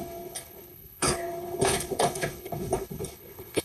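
Light clicks and knocks as a stand mixer's flat paddle attachment is fitted, with the paddle touching the stainless steel mixing bowl. A sharper knock about a second in is followed by a short metallic ring, and a few lighter clicks come after it.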